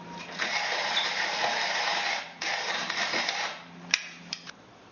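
Wooden hand-cranked coffee mill grinding coffee beans: a steady grinding rattle with a short break a little past halfway. It stops after nearly four seconds, followed by a few light clicks.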